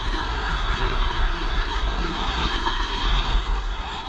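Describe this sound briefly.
Racing kart engine running hard under race load, its pitch rising and falling with speed through the corners. Heavy wind buffeting on the helmet-mounted camera adds a low rumble.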